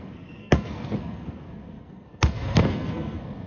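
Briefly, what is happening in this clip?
Aerial fireworks display.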